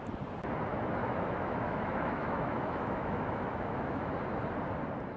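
Steady rushing noise of water pouring over Niagara Falls. It gets louder just under half a second in and fades out at the end.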